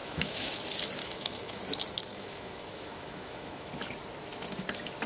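Old compressor oil, frothy with dissolved refrigerant, being poured in a thin stream into the funnel of a plastic oil-disposal container: a trickling, crackling pour with scattered small ticks, louder in the first two seconds or so and then softer.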